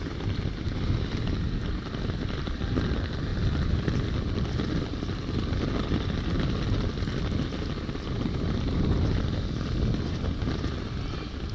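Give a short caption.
Heavy rain with wind buffeting the microphone and the hiss of traffic on the wet street.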